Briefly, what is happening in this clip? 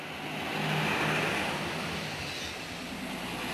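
Koleje Dolnośląskie diesel railcar passing through a station.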